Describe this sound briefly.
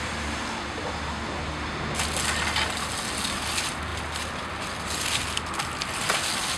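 Homemade rake with six wire tines scraping and rustling through dirt and dry leaves in repeated strokes.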